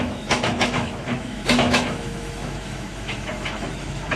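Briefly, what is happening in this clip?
Hitachi ZX120 excavator's diesel engine running steadily while the boom, arm and bucket are worked hydraulically.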